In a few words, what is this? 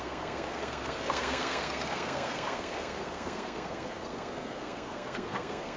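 ocean waves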